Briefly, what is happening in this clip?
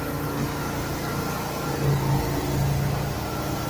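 Overhead rail-mounted straw-bedding machine running steadily, a continuous mechanical hum with several steady tones.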